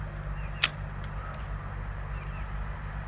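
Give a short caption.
A fishing rod cast.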